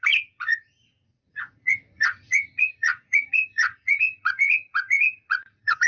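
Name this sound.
bulbul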